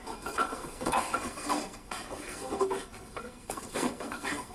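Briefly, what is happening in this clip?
Metal ladle stirring a simmering tapioca-flour and sugar mixture in a large aluminium pot, with irregular clinks and scrapes as it knocks and drags against the pot's sides and bottom.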